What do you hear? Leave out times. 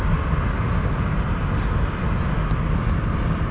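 Steady low outdoor rumble.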